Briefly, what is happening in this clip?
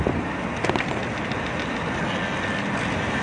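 Steady rushing wind and road noise of a bicycle ride.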